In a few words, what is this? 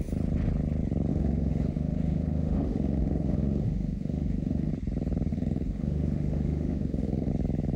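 cat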